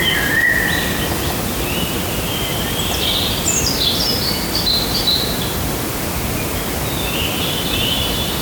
Soundscapes > Nature
20250418 17h02-18h00 - Gergueil forest chemin de boeuf
Subject : One of a few recordings from 10h37 on Friday 2025 04 18, to 03h00 the Saturday. Date YMD : 2025 04 18 Location : Gergueil France. "Chemin de boeuf". GPS = 47.23807497866109, 4.801344050359528 ish. Hardware : Zoom H2n MS mode (decoded in post) Added wind-cover. Weather : Half cloudy, little to no wind until late evening where a small breeze picked up. Processing : Trimmed and Normalized in Audacity.
spring, birds, nature, ambience, April, H2N, 21410, Cote-dor, ambiance, Forest, MS, France, Mid-side, Zoom-H2N, field-recording, Gergueil, forret, Rural, windless, country-side